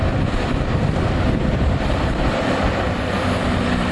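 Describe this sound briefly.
Mount Washington Cog Railway diesel locomotive running as it pushes a coach up the rack track close by.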